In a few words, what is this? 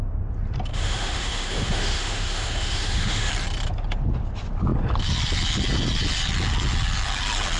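fishing reel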